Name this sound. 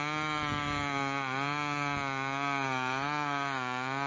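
chainsaw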